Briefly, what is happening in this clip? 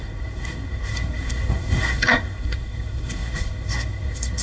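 Scissors snipping through marigold stems, with stems and vases handled on a glass table.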